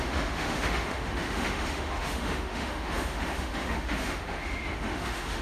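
R160 subway train on the Q express running through the station at speed without stopping: a steady rumble with repeated clicking of wheels over rail joints, and a thin high wheel squeal coming in near the end.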